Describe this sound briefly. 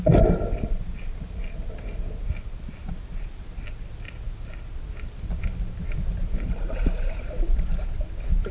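Underwater recording.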